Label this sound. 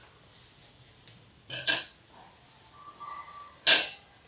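baking tray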